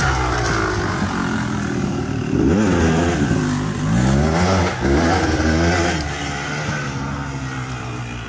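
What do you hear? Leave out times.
Honda CR250 two-stroke dirt bike riding laps, the engine's pitch repeatedly climbing and falling as the throttle is opened and closed, with several loud revving bursts.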